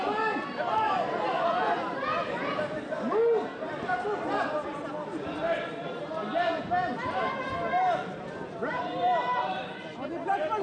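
Many voices talking over one another at once: spectator chatter, steady throughout, with no single voice standing out clearly.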